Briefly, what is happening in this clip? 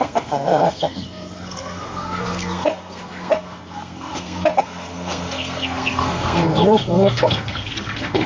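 Chickens clucking.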